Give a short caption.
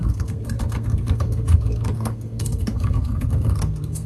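Typing on a computer keyboard: a quick, irregular run of key clicks with short pauses, over a low steady hum.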